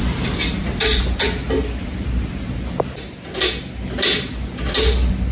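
Kitchen knife knocking on a plastic cutting board while an onion is cut: about six sharp knocks, irregularly spaced half a second to a second apart.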